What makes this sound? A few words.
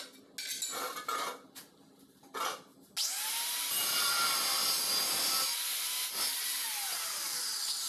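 angle grinder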